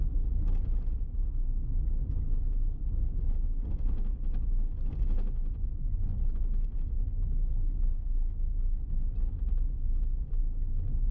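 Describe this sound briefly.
Steady low rumble of a vehicle driving along the road, engine and tyre noise with occasional faint clicks.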